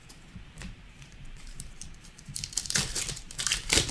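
Foil wrapper of an Upper Deck hockey card pack crinkling and tearing as it is ripped open by hand. A few light clicks of cards being handled come first. About halfway through, the crackle turns dense and loud, loudest near the end.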